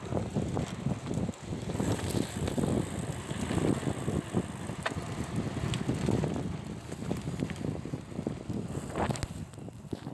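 Mountain bike rolling over a dirt road, its tyres rumbling on the rough earth and the frame and handlebars rattling, with occasional sharp knocks over bumps. Wind buffets the microphone.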